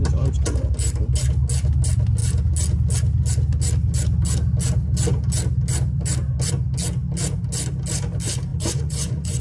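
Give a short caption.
A steady low rumble.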